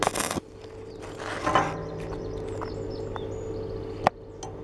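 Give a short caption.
Stick (arc) welding on thin 2.2 mm square steel tubing.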